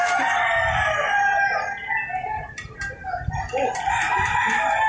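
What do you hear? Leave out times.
Roosters crowing.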